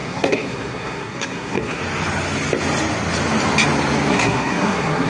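A heavy knife chopping through raw pork onto a wooden log block: about six sharp chops at irregular intervals of roughly a second, with a quick double hit early on.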